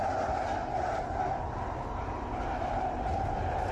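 London Underground train running, heard from inside the carriage: a loud, steady rumble of wheels on track with a strong midrange roar.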